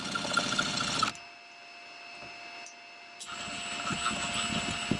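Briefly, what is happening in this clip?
Power drill running steadily, its bit grinding and scratching an angled groove into a kayak's plastic deck, used like a mill to start the hole.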